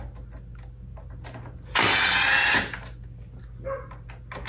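A Milwaukee M18 cordless driver spins once for under a second, about two seconds in, backing a small screw out of a handlebar cover on a quad.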